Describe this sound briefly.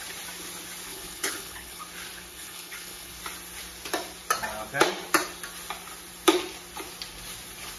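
Stir-fry sizzling in a hot wok, with a metal wok spatula scraping and knocking against the pan at irregular intervals as the chicken and broccoli are tossed.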